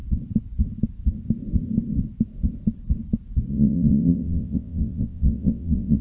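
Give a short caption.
Recorded human heartbeat, beating fast.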